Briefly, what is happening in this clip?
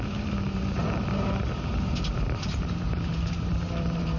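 In-cabin sound of an FD3S Mazda RX-7 race car's rotary engine at racing speed.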